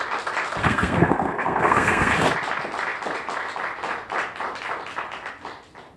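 Audience applauding: the clapping swells quickly, is loudest in the first couple of seconds, then thins out and stops near the end.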